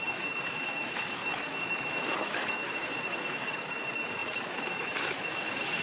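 A steady, unbroken high-pitched whine, with a few faint clicks scattered through it.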